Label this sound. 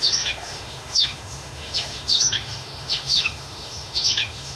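bird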